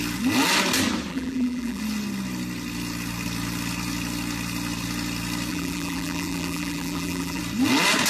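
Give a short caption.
Audi R8 V10 Plus's naturally aspirated 5.2-litre V10 cold-started through a valved Fi Exhaust system.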